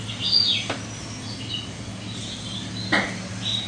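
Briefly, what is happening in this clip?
Small birds chirping in short, quick calls over a steady low hum.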